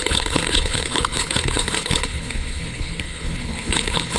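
Rapid, irregular sharp taps and clicks close to a helmet-mounted camera, over a steady low rumble. They thin out for a second or so partway through, then come thick again near the end.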